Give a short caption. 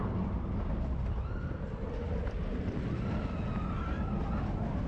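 Roller coaster train running through a dark section of track, a loud steady rumble with a few wavering high tones rising and falling over it.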